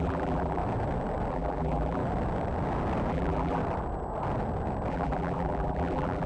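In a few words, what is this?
RC plane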